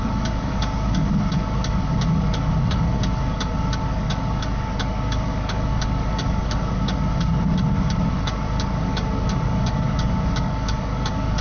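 Car engine idling steadily, heard from inside the cabin, with a steady hum and a faint, even ticking about three times a second.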